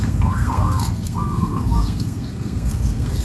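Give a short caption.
Puppies play-fighting and wrestling on paving: faint scuffling and low rumbling handling noise, with scattered light clicks.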